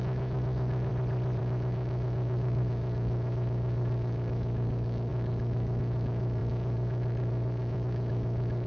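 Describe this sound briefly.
Modified 5.2 L Magnum V8 of a 1998 Jeep Grand Cherokee ZJ idling steadily while warming up after a cold start. It breathes through long-tube headers, with no catalytic converter and a 3-inch exhaust through a Flowmaster Super 44 muffler.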